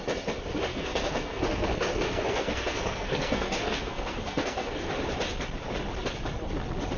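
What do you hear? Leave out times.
Pakistan Express passenger coaches running along the track, heard from an open window beside the wheels: a steady rumble with the wheels clattering over rail joints.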